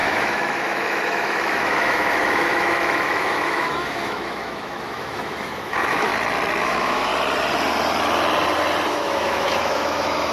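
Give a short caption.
HMT 5911 tractor's diesel engine working hard under heavy load, hauling a loaded trolley through a soft paddy field.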